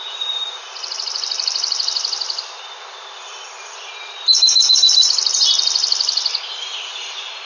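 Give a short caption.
A small streaked songbird singing.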